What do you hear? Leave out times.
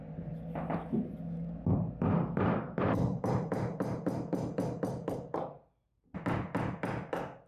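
A drill press motor runs with a steady hum while a Forstner bit bores into a wooden block; the sound stops abruptly.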